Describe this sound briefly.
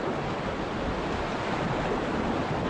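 Rushing water of a shallow rocky river rapid around a kayak, with paddle strokes splashing and wind buffeting the microphone.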